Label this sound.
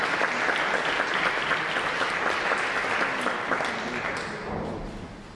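applause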